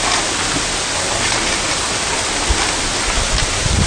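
Steady wind noise on the microphone outdoors, with a few faint clicks and low thumps in the second half.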